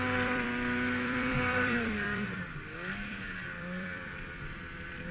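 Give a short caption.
Ski-Doo Summit XP snowmobile's two-stroke engine held at high revs while the sled ploughs through deep powder.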